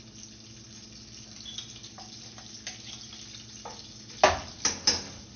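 Ghee sizzling faintly as it melts in a hot skillet, with a spoon scraping and clicking in the jar, and a few sharp knocks about four seconds in.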